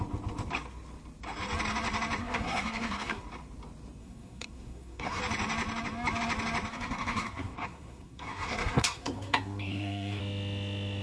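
Motorcycle electric starter cranking the engine in two whirring bursts of about two seconds each, with a pause between, without the engine catching: the engine has died and will not restart. From about nine and a half seconds in, a steady low drone with a thin high tone over it takes over.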